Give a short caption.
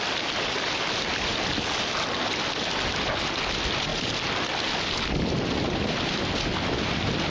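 Steady rush of wind buffeting a phone microphone over shallow surf washing across the sand, with a dog's paws splashing through the water.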